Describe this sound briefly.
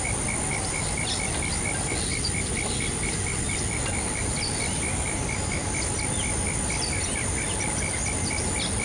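Insects calling.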